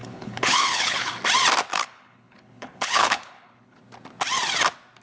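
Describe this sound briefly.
Cordless drill spinning a socket to run down the port-plate bolts of a hydraulic motor.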